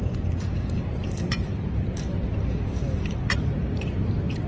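Metal spoon and fork clinking against a ceramic bowl in a few sharp clicks, the two clearest about one and a half seconds in and two seconds after that, over a steady low room hum.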